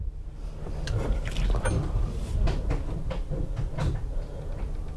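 Light knocks and scrapes of a glued wooden packer being handled and pressed into place against a boat's wooden hull frame, over a low steady hum.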